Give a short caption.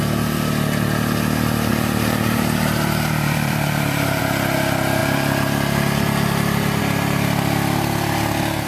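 2013 Arctic Cat 500 ATV's single-cylinder fuel-injected engine running steadily as the machine pushes a snow plow.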